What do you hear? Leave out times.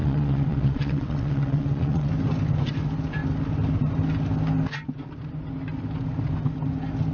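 New Holland TN70 tractor's diesel engine running steadily under load as it pulls a disc harrow through weeds and corn stubble, with the clatter and rattle of the disc gangs and frame.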